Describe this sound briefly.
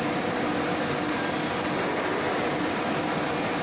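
Steady hissing drone of TIG pipe welding: the inverter welding machine and the arc, with a faint hum.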